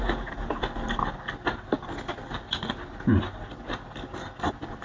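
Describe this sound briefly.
Close-up eating sounds: a person chewing boiled bitter gourd shoots, with many small clicks and crackles as the tender stems and leaves are broken and stripped by hand.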